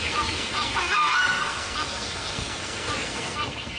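Birds calling in a jungle-like setting: many short, repeated chirping calls, with a louder cluster of several calls about a second in.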